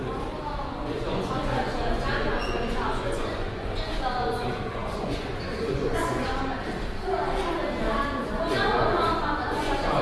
臺灣大學地理系館, Taipei City - In the hall
In the hall, At the university